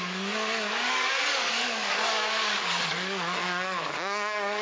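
Renault Clio S1600 rally car's naturally aspirated four-cylinder engine at high revs as it passes. The engine note wavers, dips sharply about four seconds in, then climbs steadily as the car accelerates away.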